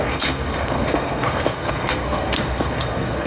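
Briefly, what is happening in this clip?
People chewing and biting into grilled food, with scattered sharp clicks and smacks.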